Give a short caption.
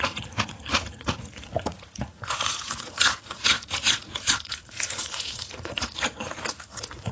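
Close-miked eating: crunching, biting and chewing of crispy sauce-coated fried chicken, with irregular crackly bites.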